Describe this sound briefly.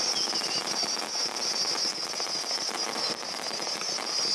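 Fireworks going off in rapid succession: a dense, continuous run of sharp crackling pops as many shells and rising comets fire at once.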